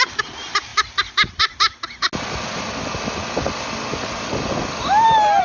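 Short, rapid voice bursts for about two seconds, then a sudden change to a Johnson outboard motor running at speed with wind and rushing water. Near the end comes a loud, drawn-out shout that rises and falls.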